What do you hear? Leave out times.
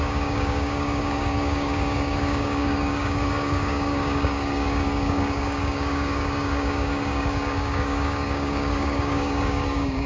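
Yamaha MT-15's single-cylinder engine pulling hard in a high gear on a top-speed run, its note slowly climbing as the bike passes 100 km/h, over a rush of wind.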